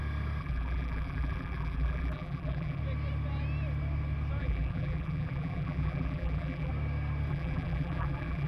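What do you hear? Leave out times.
Diesel engine of a fire appliance running steadily at constant speed, a low hum.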